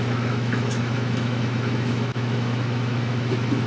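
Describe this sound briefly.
Steady low machine hum with faint light knocks from wooden hive-box pieces and a clamp being handled.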